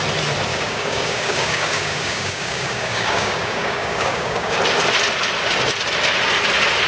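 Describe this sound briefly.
A hydraulic demolition excavator breaking up a reinforced-concrete building: its diesel engine runs under load while broken concrete clatters and crumbles down.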